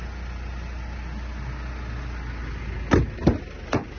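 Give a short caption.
Mitsubishi L200's 2.2 DI-D diesel engine idling as a steady low hum.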